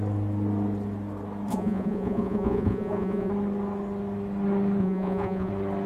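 An engine running steadily at an even pitch, a low drone with overtones that shift slightly, and a brief click about one and a half seconds in.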